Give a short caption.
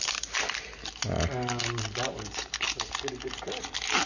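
Foil trading-card pack crinkling as it is torn open and handled.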